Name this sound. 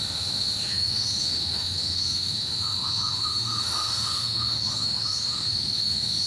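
insect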